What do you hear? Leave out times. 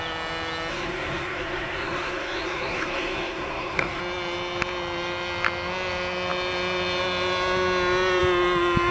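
Radio-controlled model airplane's motor and propeller whining steadily in flight. The pitch creeps up.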